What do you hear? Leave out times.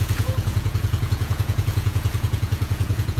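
Engine of a motorized outrigger boat (bangka) running at a steady speed, a fast even putter.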